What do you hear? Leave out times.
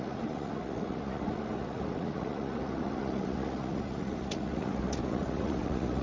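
Jet engines of a Boeing 737-500 running, heard from the cabin over the wing as the airliner taxis onto the runway.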